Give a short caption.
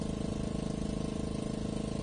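Small engine aboard an outrigger fishing boat running steadily at one constant speed, a low even drone that does not change.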